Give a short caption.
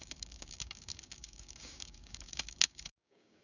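Wood fire of pine logs and pallet skids crackling and popping in an open-doored wood furnace: sharp, irregular snaps over a low steady rumble.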